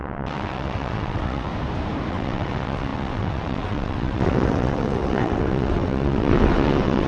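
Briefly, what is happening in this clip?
Wind blowing across an action camera's microphone high up on a tower crane.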